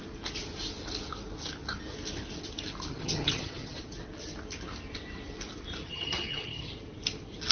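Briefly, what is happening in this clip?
Close eating sounds: a person chewing.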